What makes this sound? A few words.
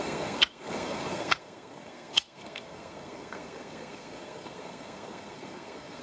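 rock striking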